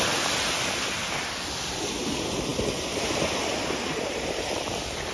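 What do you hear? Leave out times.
Small surf breaking and washing up a sandy beach, with wind buffeting the microphone.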